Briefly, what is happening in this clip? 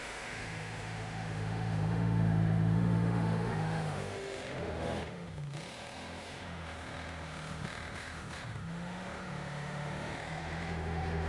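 2012 Arctic Cat Wildcat 1000 side-by-side's V-twin engine revved hard and held high while the machine spins donuts in snow, its pitch wavering and swelling as it slides.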